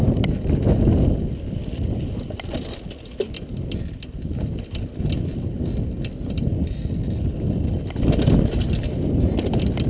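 Mountain bike riding down a dirt singletrack, heard from a camera riding along: a steady low rumble of the ride with scattered clicks and rattles from the bike over rough ground, easing a little around three and a half seconds in.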